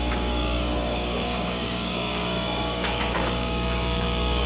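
Steady electric buzz and hum of aquarium air pumps driving sponge filters, with a couple of small clicks a little past three seconds in.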